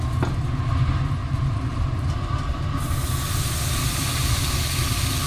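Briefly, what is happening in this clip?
Food sizzling as it fries on a hot cooking surface, over a steady low hum.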